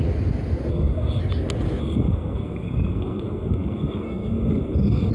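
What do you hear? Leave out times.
Outdoor ambience: a steady low rumble.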